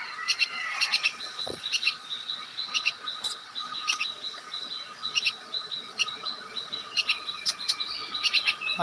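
Jungle myna calling with short, high chirps repeated every half second or so, over a faint steady high tone. Near the end comes a quick downward-sweeping sound.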